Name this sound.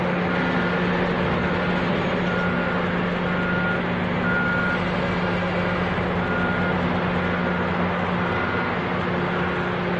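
mining machinery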